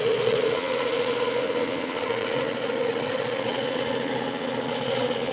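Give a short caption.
Cue lathe motor running steadily, spinning a pool cue while a hand-held bearing-roller press is run along its Irish linen wrap to press it down. A steady hum with a slightly wavering tone.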